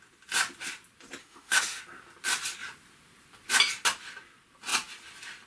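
Kitchen knife chopping fresh coriander on a wooden cutting board: sharp knocks of the blade against the board, spaced irregularly about a second apart.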